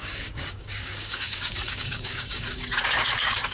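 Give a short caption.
Aerosol spray-paint can hissing in repeated strokes, broken by many short pauses, as paint goes onto the bare steel of a sanded cabinet.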